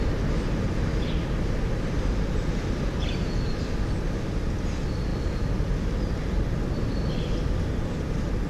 09:55 Berlin Bürknerstr., backyard window - Hinterhof / backyard ambience
Berlin, Germany